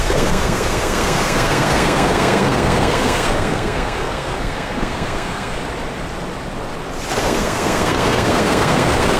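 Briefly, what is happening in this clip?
Sea waves breaking and washing against a rock breakwater.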